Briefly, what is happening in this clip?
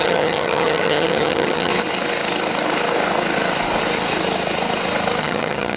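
Police helicopter circling overhead: a steady rotor and engine drone with a held whine that fades and returns as it turns.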